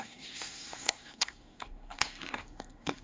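Trading cards and a clear plastic card sleeve being handled: a quick, uneven series of light clicks and crinkles.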